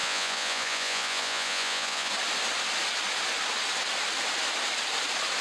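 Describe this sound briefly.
Small waterfall pouring down a dark rock face into a shallow pool: a steady, hissing splash of falling water with little low rumble.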